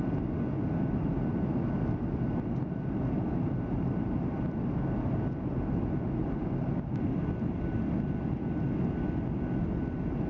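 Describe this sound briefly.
Steady cabin noise inside an airliner in flight: an even low rumble of engines and rushing air, with a faint high steady whine running through it.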